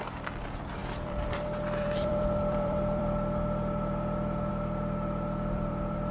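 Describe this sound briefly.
BMW 520i E39's 2.2-litre straight-six idling, heard close to the tailpipe.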